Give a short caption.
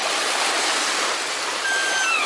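Sea waves washing against a rocky shore, a steady swelling wash.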